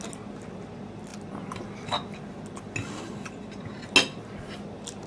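Metal fork clicking against a dish a few times while eating pie, the sharpest click about three and a half seconds in, over a faint steady hum.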